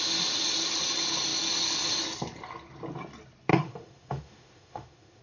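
Tap water running into a sink, shut off about two seconds in, followed by a few short knocks.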